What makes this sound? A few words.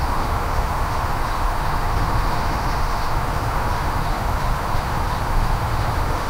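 bird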